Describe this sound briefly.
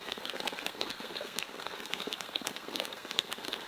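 Thick cherry plum sauce boiling in a large metal pan.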